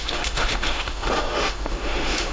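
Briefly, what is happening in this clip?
Close-up eating sounds of a whole shrimp dipped in sauce being bitten into and chewed, with dense, irregular wet clicks and crunches of the shell, picked up by a clip-on microphone at the chest.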